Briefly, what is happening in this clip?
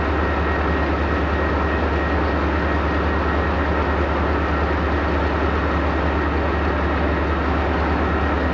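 Heavy armoured-vehicle diesel engine idling steadily, with a deep, even rumble that does not rise or fall.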